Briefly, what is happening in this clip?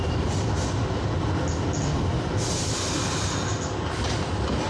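R62A subway car running on the rails: a steady rumble of wheels and car body with a few faint clicks, slowly getting quieter.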